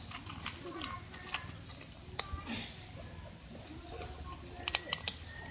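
Two cats crunching dry cat food from a small plastic tub: a run of irregular sharp clicks and crunches, over a steady low background rumble.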